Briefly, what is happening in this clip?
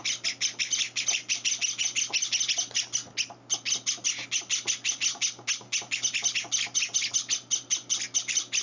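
Java sparrow chicks giving begging calls at feeding time: a fast, continuous run of short high chirps.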